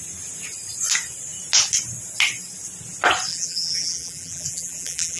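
Cumin seeds and whole spices (cloves, black peppercorns, mace) sizzling in hot oil in a pan: a steady high hiss with several sharp pops and crackles scattered through it. This is the tempering (tadka) stage, the oil hot enough to fry the spices.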